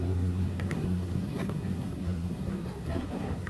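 Lino cutter blade carving short strokes into a soft Speedball Speedy-Cut rubber block: faint, scattered little scratching clicks as the blade bites and lifts out of the rubber. A steady low hum runs underneath.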